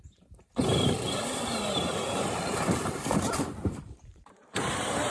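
Power Wheels ride-on toy Jeep, converted to run on an 18-volt Milwaukee battery, driving over a snowy, slushy path: a noisy mix of electric drive-motor whine and tyres on snow. It starts suddenly about a second in, drops out briefly near the end and starts again.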